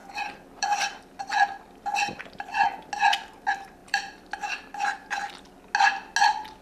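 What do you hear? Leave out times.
Noodles being slurped and chewed.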